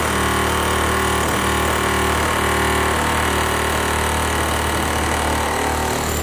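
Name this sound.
demolition hammer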